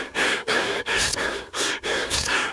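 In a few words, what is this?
breathing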